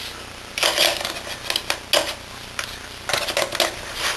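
Light clicks and taps of an iPhone 3GS and its cardboard retail box being handled as the phone is lifted out and set down. A few separate knocks, the sharpest about two seconds in.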